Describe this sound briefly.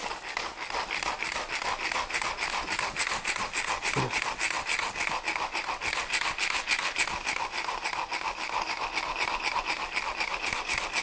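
Handheld pull-cord food chopper grinding chillies and garlic to a fine paste.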